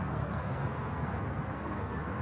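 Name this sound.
ambient noise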